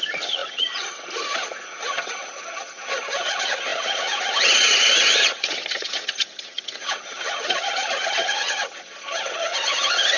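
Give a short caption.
Electric motors and gear drives of 1/10-scale Axial SCX10 RC rock crawlers whining in stop-start bursts.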